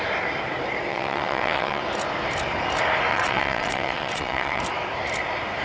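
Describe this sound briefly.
Distant MLW diesel-electric locomotives with ALCO 251 engines hauling a freight train: a steady low engine drone.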